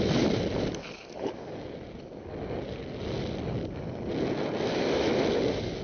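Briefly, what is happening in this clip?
Wind rushing over the camera microphone as a snowboarder drops off a cliff and rides down through deep powder snow.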